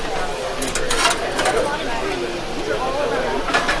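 Background chatter of people talking, with a few sharp metallic clanks as a stainless-steel portable gas grill's pizza-oven top is lifted off.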